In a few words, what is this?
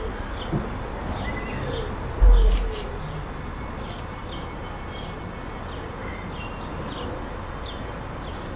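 birds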